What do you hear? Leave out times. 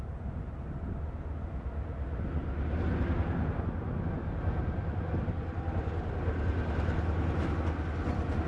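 Norfolk Southern freight train passing close by.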